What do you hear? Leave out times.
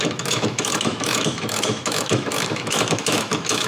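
Ratchet wrench clicking rapidly as a nut is spun off a bolt.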